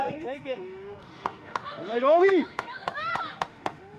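Spectators' voices calling out, with one long shout that rises and falls in pitch near the middle. In the second half come a quick, irregular run of sharp clicks or knocks.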